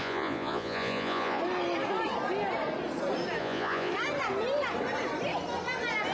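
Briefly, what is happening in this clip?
A crowd of children shouting and chattering over one another.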